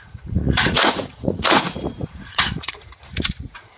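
Pistol fired several times at a steady pace, about one shot a second, with the last two in quick succession, each shot ringing on briefly after it.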